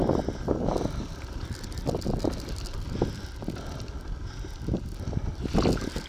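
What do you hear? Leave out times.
Wind buffeting the microphone of a camera on the move, with the rough crackle and rattle of travel over a wet gravel track.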